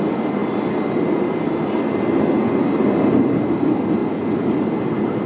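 Subway train (R188 car) standing at the platform with its doors open: a steady hum and rush from its ventilation and onboard equipment, with a faint high steady whine over it.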